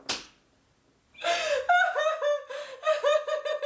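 Two women laughing: a short sharp noise near the start, then from about a second and a half in a long run of quick repeated ha-ha bursts, several a second.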